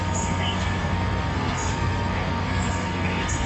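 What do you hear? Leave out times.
Steady rush of a forest creek with a low, even hum underneath, and small birds chirping in short high calls throughout.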